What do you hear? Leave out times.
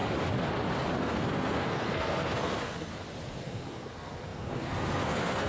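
Ocean waves.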